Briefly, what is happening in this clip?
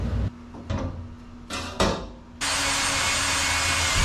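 Power-tool and hand-tool work on metal panels.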